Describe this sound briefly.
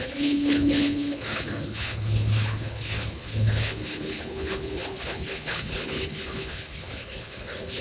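Whiteboard eraser wiping a whiteboard clean.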